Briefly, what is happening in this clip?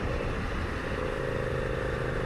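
KTM 990 Super Duke's V-twin engine, heard from on the bike, repeatedly climbing in pitch under acceleration and dropping back at gear changes and for the bends, under steady wind rush on the microphone.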